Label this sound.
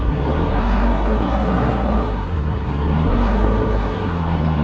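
UTV engine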